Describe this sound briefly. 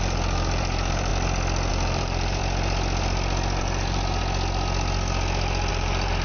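Farm tractor's diesel engine running steadily under load while it pulls a tillage implement through dry soil, with a thin steady whine above the engine note.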